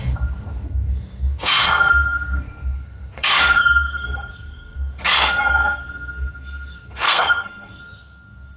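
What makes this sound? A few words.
barbell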